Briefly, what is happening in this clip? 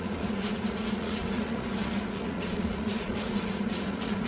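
A steady machine hum runs unchanged throughout, with the light crinkling of thin plastic food-prep gloves as the hands knead and shape raw minced-meat patties.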